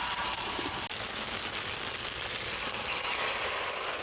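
Egg and potato omelette batter sizzling steadily as it is poured onto a hot, oiled iron tawa.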